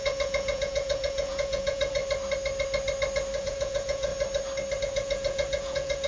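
CNC engraving spindle cutting a dotted texture into a gold bangle: a steady whine that pulses evenly about six or seven times a second as the cutter strikes the metal.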